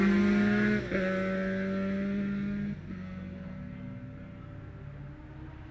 Jacksons Ln, Scarborough, UK - olivers mount road racing 2021 ...
bob smith spring cup ... ultra-lightweights qualifying ... luhd pm-01 to zoom h5 ...
22 May 2021